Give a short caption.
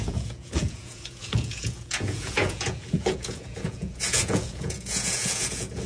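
Irregular clicks, knocks and scrapes of hand tools and screws on a washing machine's sheet-metal cabinet as its top panel is fastened down.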